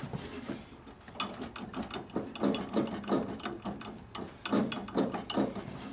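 Air-cooled VW Beetle engine's cooling fan being turned by hand with a wrench on its pulley nut, giving irregular clicking and rattling from inside the fan housing: something in there is loose.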